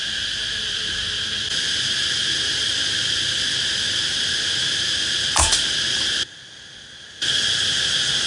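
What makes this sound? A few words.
air rifle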